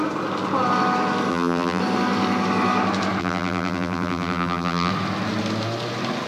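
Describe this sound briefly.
Model Deltic sound decoder with a Legomanbiffo sound file, through an EM2 speaker.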